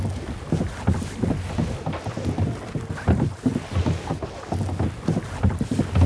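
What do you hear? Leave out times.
A wooden rowboat being rowed: irregular knocks of the oars working in their rowlocks and splashes of the blades in the water, with wind on the microphone.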